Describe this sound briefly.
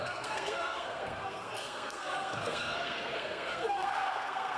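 Basketball game sound in a large gymnasium: a steady din of crowd voices over court noise, with the ball bouncing on the hardwood floor.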